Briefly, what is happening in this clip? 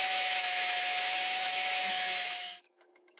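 Scattered clicks and knocks as the rusty steel blank of a hunting knife is handled and set on a workbench.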